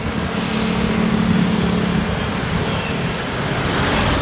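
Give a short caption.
Road traffic: cars and a van driving past one after another, engine hum and tyre noise swelling and fading several times.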